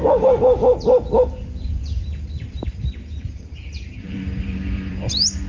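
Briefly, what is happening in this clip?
Small birds calling.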